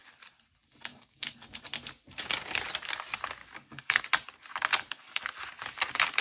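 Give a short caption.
Duck Brand clear peel-and-stick shelf liner being peeled slowly off its paper backing and pressed down by hand.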